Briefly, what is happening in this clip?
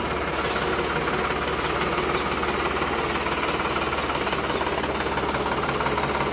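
New Holland farm tractor's diesel engine running steadily at idle.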